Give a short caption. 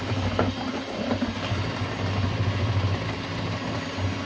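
Cookworks electric hand mixer running steadily, its beaters whisking a creamy mixture in a plastic bowl, with a steady motor hum and occasional short clicks.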